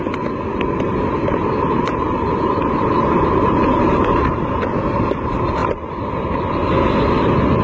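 Heavy ocean surf crashing and churning over rocks: a loud, continuous roar of whitewater with a few scattered sharp clicks and a brief drop about six seconds in.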